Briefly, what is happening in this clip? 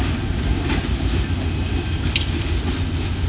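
VIA Rail passenger train of stainless-steel coaches rolling away over the rails: a steady low rumble with a few sharp wheel clicks over the rail joints.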